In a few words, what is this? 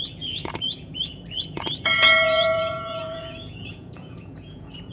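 duckling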